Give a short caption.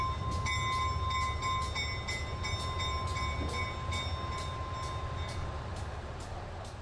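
Small diesel switcher locomotives running with a steady low rumble and a regular ticking.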